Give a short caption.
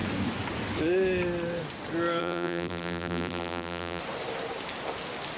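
Heavy rain pouring steadily and splashing on the ground, with a faint steady hum underneath.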